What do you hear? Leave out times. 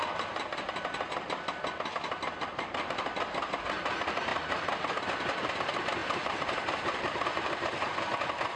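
Heavy excavators demolishing a concrete bridge: diesel engines running under load with a dense, rapid clatter of concrete and steel being crushed and broken by their hydraulic attachments.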